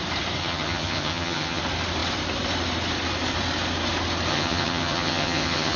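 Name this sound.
combine harvester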